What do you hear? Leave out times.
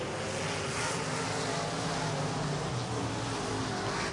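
A field of dirt-track modified race cars' V8 engines running hard together as the pack goes around the dirt oval.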